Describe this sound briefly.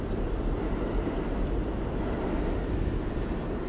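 Steady low rumble of snowstorm wind buffeting a body-worn microphone, mixed with city street noise.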